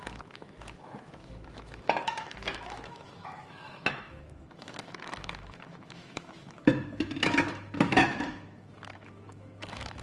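Crinkling of a plastic marshmallow bag and light clinks and knocks on a glass dish as marshmallows are taken out and put in by hand. The loudest handling comes about six and a half to eight and a half seconds in.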